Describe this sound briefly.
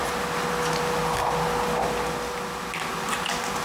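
Handling clicks as a small circuit board is picked up.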